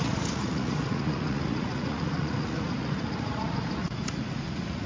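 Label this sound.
engine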